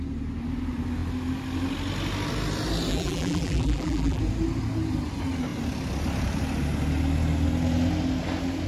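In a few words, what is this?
bus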